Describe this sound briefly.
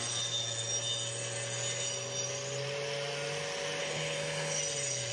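Angle grinder fitted with a dust-extraction shroud grinding down a concrete floor, its motor pitch repeatedly dipping and rising as it is pushed into the surface.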